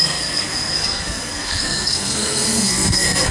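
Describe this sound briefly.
Small tricopter in flight: three brushless 2216 900kv outrunner motors spinning 8x4.5 carbon-fibre propellers, making a buzzing whine whose pitch rises and falls several times as the throttle changes.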